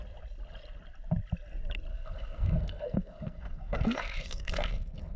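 Sea water sloshing and gurgling, heard from just below the surface, with a low rumble and scattered splashes.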